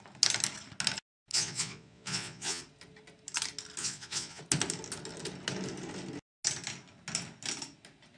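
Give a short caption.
K'nex ball machine running: plastic balls clattering along its plastic tracks and mechanisms in runs of rapid clicks and rattles, with short pauses between runs.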